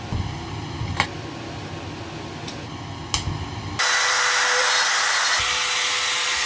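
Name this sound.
router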